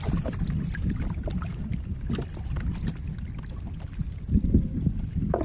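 River water splashing and lapping around floating plastic-bottle fishing floats, with wind rumbling on the microphone and a louder splash about four seconds in.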